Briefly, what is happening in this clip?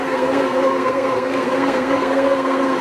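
Blendtec high-speed blender running on high, blending cooked quinoa, dates and water into a thin milk. It starts suddenly and runs with a steady motor whine over liquid churning.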